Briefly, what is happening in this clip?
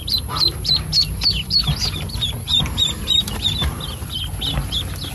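Newly hatched Pekin ducklings peeping.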